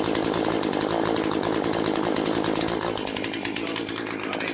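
Poulan P3314 33cc two-stroke chainsaw running steadily at idle after a cold start, easing off slightly about three seconds in. It has a new carburetor whose low-speed mixture the owner suspects is not well adjusted.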